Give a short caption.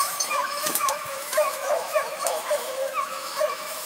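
A pack of beagles baying in full cry on the scent of a hare: many overlapping hound voices that grow steadily fainter as the pack draws away.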